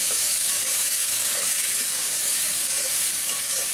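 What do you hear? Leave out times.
Ridge gourd and potato frying in oil in a metal wok over a wood fire, sizzling steadily, with a spatula stirring and scraping the pan.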